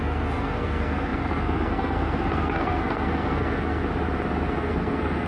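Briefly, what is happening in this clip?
Helicopter flying overhead, its rotor making a steady low chopping beat, over a steady hum of heavy machinery.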